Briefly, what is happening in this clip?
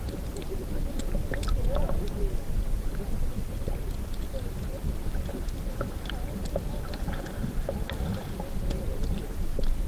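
Muffled underwater sound from a submerged camera: a low, steady rumble of moving water with scattered sharp clicks and crackles.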